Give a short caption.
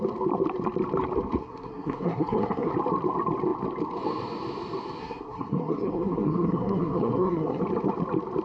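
Scuba diver breathing underwater through a regulator.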